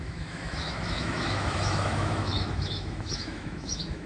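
A passing vehicle, its noise swelling to a peak about halfway through and then fading, while a bird chirps repeatedly, about three short chirps a second.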